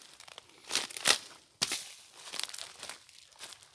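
Footsteps and brushing through dry leaf litter and undergrowth, an irregular rustling and crackling with the loudest crunch about a second in.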